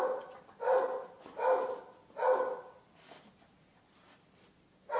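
A dog barking: about four barks a second apart, then a pause, and another bark near the end.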